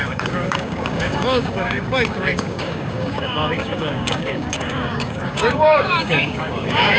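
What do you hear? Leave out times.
Several high-pitched girls' voices cheering and yelling at once.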